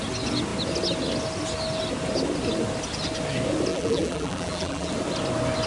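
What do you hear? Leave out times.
Many crated racing pigeons cooing together in a low, continuous murmur, with small scratching clicks among them.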